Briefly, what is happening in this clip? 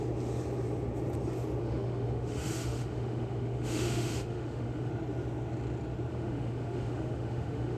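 Kitten purring close to the microphone over a steady low hum, with a few brief rustling bumps against the mic.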